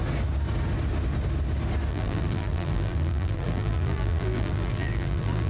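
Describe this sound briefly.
Steady low rumble of a car's engine and tyres on the road, heard inside the moving car.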